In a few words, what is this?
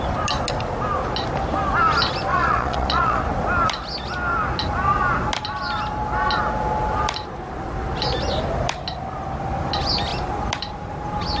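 practice pad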